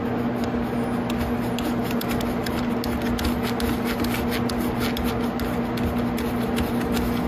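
Small, irregular clicks and taps of hands handling a plastic motorcycle headlight fairing while fitting a nut into it, over a steady background hum.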